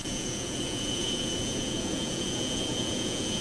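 Jet aircraft turbine noise on the apron: a loud, steady rumble with a constant high-pitched whine over it.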